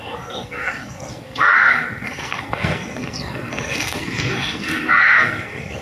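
A crow cawing twice, once about one and a half seconds in and again near the end, over faint outdoor background noise.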